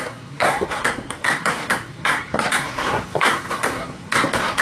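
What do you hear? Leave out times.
Ping pong balls served one after another.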